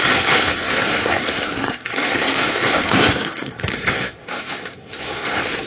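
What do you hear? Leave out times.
A few sharp knocks.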